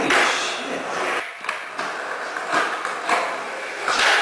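Skateboard on a concrete garage floor: wheels rolling with a steady rumble, broken by several sharp clacks of the board, the loudest a slap near the end as a trick is landed.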